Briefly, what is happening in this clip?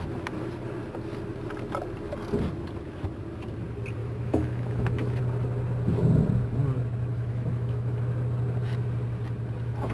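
A vehicle's engine running with a steady low hum, heard from inside the cabin, with a few scattered light knocks and bumps.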